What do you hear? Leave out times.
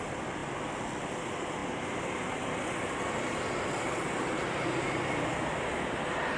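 Steady jet engine noise from a Boeing 737-800's two CFM56-7B engines as the airliner rolls out along the runway after landing.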